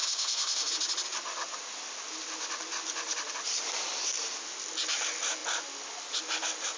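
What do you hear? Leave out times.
Marker pen scratching on lined notebook paper in quick back-and-forth strokes while colouring in.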